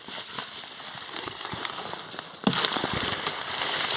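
Rustling and crackling of a campervan's insulated window cover being handled near the microphone, with many small crinkly clicks. It gets louder about two and a half seconds in.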